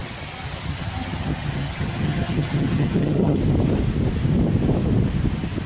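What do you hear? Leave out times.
Wind buffeting the camcorder's microphone.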